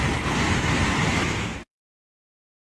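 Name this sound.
floodwater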